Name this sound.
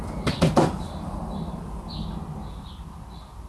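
bird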